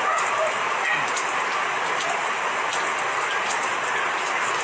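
A steady hiss, with soft rustles near the start and about a second in as pomelo segments are pulled apart and peeled by hand, and a few faint ticks.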